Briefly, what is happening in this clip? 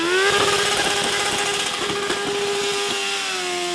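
A small engine with a chainsaw-like sound revving up to a high, steady pitch.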